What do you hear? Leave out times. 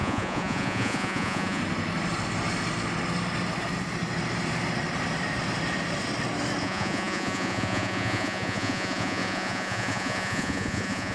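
Heavy diesel engine of large quarry earthmoving machinery running steadily.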